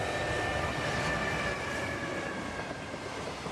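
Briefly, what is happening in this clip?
Container freight wagons rumbling and clacking past on the rails.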